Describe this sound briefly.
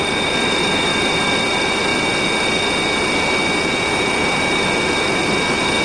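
Helicopter in flight heard from inside the cabin: steady, loud turbine and rotor noise with high, steady whines on top.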